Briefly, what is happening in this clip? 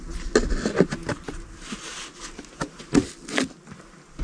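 An insect buzzing, with scattered knocks and scrapes.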